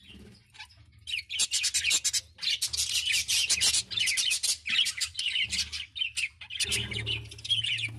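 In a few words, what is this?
budgerigar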